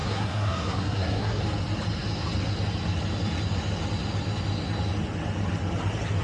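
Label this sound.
boat engine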